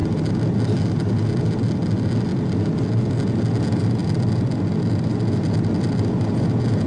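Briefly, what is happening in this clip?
Steady low drone of an Airbus A330-200 airliner in flight, heard inside the cabin by a window over the wing: jet engine and airflow noise, even throughout with no change.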